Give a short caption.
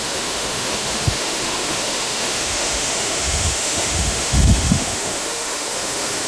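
Yoro Falls, a tall waterfall plunging into its pool, making a steady, even rush of falling water. Three brief low thumps stand out over it in the first two-thirds.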